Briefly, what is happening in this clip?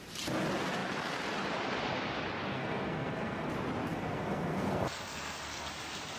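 Thunderstorm with rain.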